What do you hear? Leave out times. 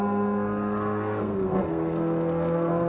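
Race car engine heard from inside the cabin under hard track driving.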